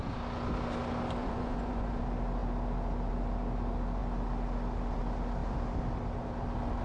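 Heat pump outdoor unit running: compressor and condenser fan giving a steady hum, with a little bit of a rattle from the compressor, which may be damage from the unit having run in heat mode with a starved condenser coil.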